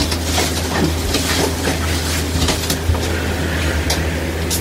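Light clicks and taps of skincare bottles and caps being handled at a dresser, over a steady low hum, with a quick run of small ticks near the end.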